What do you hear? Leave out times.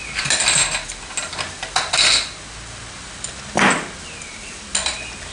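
Hand tools clinking and scraping against the metal body and fittings of a JD-4 oil diffusion pump as it is dismantled: irregular sharp metallic clicks and clinks, some in quick clusters.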